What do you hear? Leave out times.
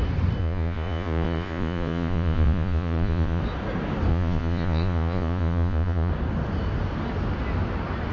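Street ambience of steady traffic noise and indistinct voices of passersby.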